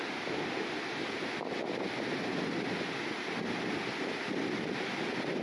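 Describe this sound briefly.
Steady rushing outdoor background noise with indistinct voices.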